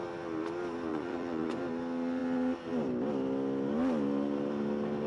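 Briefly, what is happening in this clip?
Bajaj Pulsar NS200's single-cylinder engine running hard at speed under throttle. Its pitch holds steady for stretches and several times dips briefly and climbs straight back.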